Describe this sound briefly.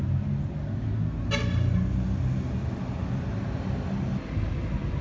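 Motorcycle engine running with street traffic noise, a steady low drone.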